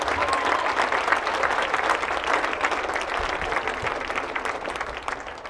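Audience applauding, a dense patter of many hands clapping that fades down near the end.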